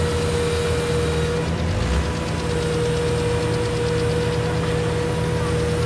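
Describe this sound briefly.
Diesel engines of a small site dumper and a backhoe loader idling steadily, with a thin, steady whine over the low engine note.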